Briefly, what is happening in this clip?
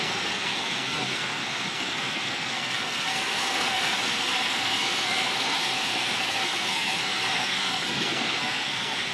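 Sawmill band saw ripping lengthwise through a merbau log: a loud, steady hiss of the blade in the wood over a steady whine from the machine.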